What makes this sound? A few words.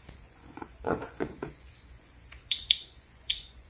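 Geiger counter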